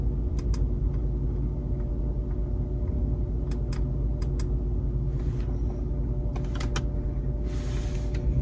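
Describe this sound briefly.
Irregular sharp clicks from the center console joystick knob of a 2013 Hyundai Equus as it is pushed and turned through the screen menus. The knob runs on a new Grayhill optical rotary joystick encoder with pushbutton, its clicks now registering properly. The clicks sound over a steady low hum in the car's cabin.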